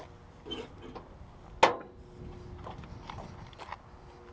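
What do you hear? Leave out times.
Light handling clicks around a Jeep Wrangler's closed hood.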